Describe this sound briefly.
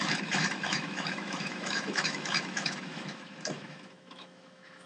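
HO scale model locomotives running, their small electric motors whirring with a clatter of wheels on the track. This comes in two stretches.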